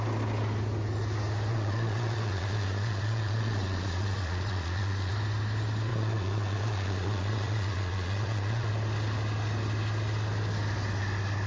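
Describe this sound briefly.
Diesel engine of a Mercedes-Benz Arocs timber truck running steadily under load.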